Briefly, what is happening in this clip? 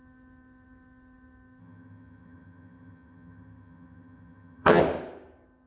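A steady, pitched electrical hum with a row of overtones runs throughout.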